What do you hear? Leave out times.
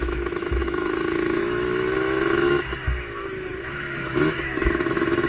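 Air-cooled racing ATV engine running at low speed, its pitch rising and falling repeatedly as the throttle is blipped and eased off.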